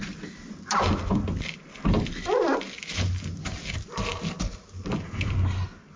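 Scattered knocks and bumps against a pickup truck's body as someone climbs its side to reach the roof, with a few short grunt-like vocal sounds. The sharpest knock comes about a second in.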